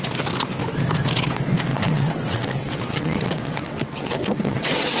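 Fillet knife cutting and scraping through a triggerfish's skin and flesh on a cleaning board: scattered clicks, taps and scrapes. A loud steady hiss starts near the end.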